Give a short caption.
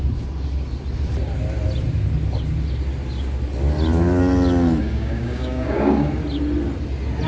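Holstein dairy cattle mooing repeatedly.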